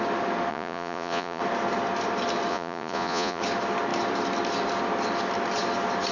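Steady hum with one constant tone, over which come faint, scattered light clicks of small parts being handled.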